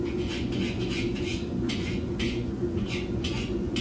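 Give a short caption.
A gas wok range and its exhaust hood running with a steady hum.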